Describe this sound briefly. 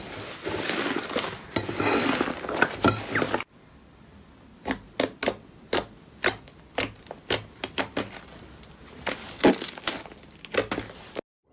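Hands squishing, stretching and pressing slime in a bowl: sticky squelches with many sharp pops and clicks as trapped air bursts.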